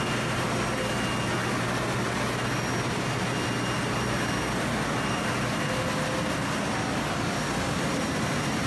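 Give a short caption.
Gandinnovations Jeti 2030-48 UV flatbed printer running: a steady mechanical whir with a low hum, and a faint high whine that comes and goes.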